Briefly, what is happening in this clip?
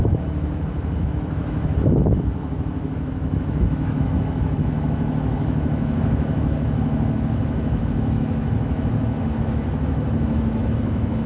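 A boat's engine running steadily, heard from on board as a low hum with a few held tones.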